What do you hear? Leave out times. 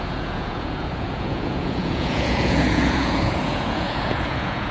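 Vehicles passing on a rain-wet street with tyre hiss, in three swells.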